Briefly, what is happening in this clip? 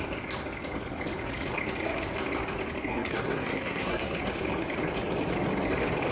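Antifreeze coolant poured by hand from a jug into the radiator filler of a 1978 Peterbilt 352, a steady pour that grows gradually louder.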